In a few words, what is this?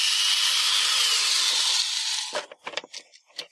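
electric drill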